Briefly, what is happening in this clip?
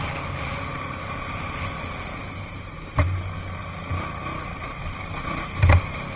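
Honda CRF dirt bike's four-stroke single-cylinder engine running under way on a rough trail, with wind on the microphone.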